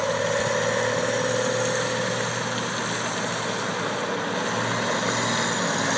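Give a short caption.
Cat 970F wheel loader's diesel engine running as the machine drives, with a steady whine throughout.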